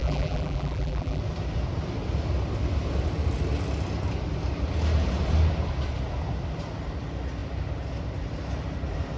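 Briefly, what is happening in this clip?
Empty autorack cars of a freight train rolling past, a steady low rumble of wheels on rail.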